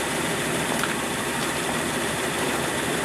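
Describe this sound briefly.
Small vintage car's engine idling steadily under a constant background hiss.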